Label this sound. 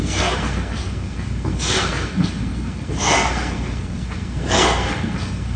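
breathing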